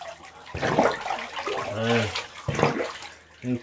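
Bathwater sloshing and splashing as a Great Dane puppy standing in the tub is washed by hand, in uneven bursts. A few short low voice sounds come about two seconds in and just before the end.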